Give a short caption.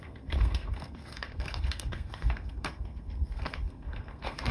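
Wooden chopsticks stirring and turning cucumber slices coated in a yogurt-and-miso pickling paste in a glass container. The sound is irregular light clicks and wet, crinkly rustling of the slices, in scattered bursts.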